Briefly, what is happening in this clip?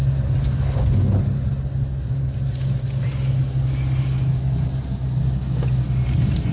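Steady low road rumble inside a car cabin as the car is towed with its engine off.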